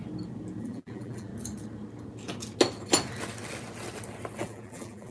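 Jewellery being handled: faint clinks of metal necklace chains and beads, with a couple of sharper clicks about three seconds in.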